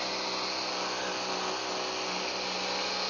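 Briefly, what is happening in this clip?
Festool PSC 420 Carvex 18V brushless cordless jigsaw sawing steadily through plywood along a curve, with a small dust extractor running on the saw's hose port; a high whine holds steady throughout.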